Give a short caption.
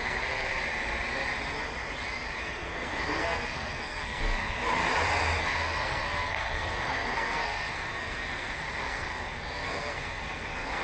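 Blade 180 QX micro quadcopter in flight: a steady whirring buzz from its motors and propellers that wavers slowly in pitch as the throttle changes.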